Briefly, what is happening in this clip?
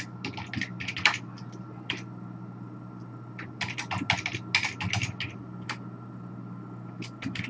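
Computer keyboard typing in short runs of rapid keystrokes, with pauses between the runs.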